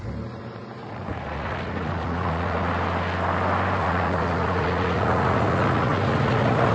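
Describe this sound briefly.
Car driving on a dirt track, heard from inside the cabin.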